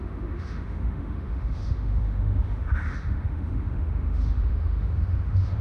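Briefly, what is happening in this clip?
Crows cawing.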